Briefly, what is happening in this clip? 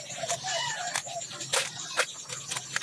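Sharp knocks of cut bamboo sticks being handled and knocking together.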